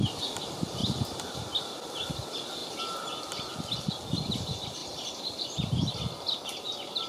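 Small songbirds chirping in many quick, short, high notes, with irregular gusts of wind buffeting the microphone.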